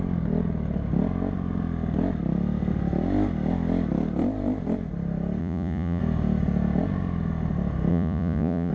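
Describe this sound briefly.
Honda CRF250 dirt bike engine under way, revving up and down continuously as the bike is ridden over rough ground.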